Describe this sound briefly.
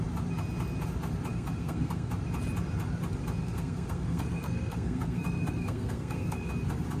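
Electric fuel pump of a sailboat diesel ticking rapidly and steadily with the key on, pushing fuel through to bleed air from the line after a fuel filter change.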